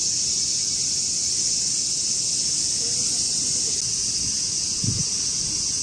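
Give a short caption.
A chorus of cicadas in summer trees: a steady, loud, high-pitched drone that begins abruptly, over a low rumble.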